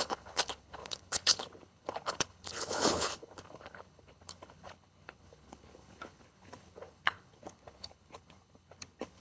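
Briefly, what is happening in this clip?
Close-miked eating sounds: chewing and crunching of spicy black-bean instant noodles with green onion kimchi, wet clicks throughout.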